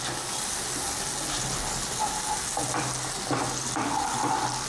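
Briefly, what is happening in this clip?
Mustard paste sizzling steadily in hot oil in a non-stick frying pan, stirred and scraped with a wooden spatula, with a few sharp scrapes of the spatula against the pan.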